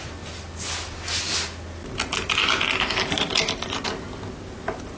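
Pull-tab lid of a can of tuna being opened: a quick run of sharp metallic clicks and crackles as the tab lifts and the lid peels back, starting a little over one and a half seconds in. Before it, a soft rushing sound.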